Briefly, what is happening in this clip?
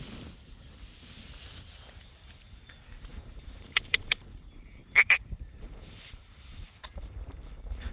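Wind rumbling on the microphone.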